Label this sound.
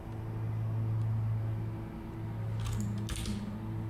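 computer keyboard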